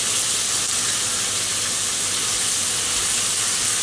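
Sliced red onions frying in hot oil in a pot, sizzling steadily.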